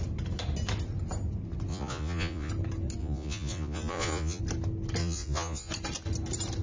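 Steel tongs and rods clinking and scraping against a crucible and steel moulds at a charcoal casting furnace, many short irregular clinks over a steady low hum and rumble.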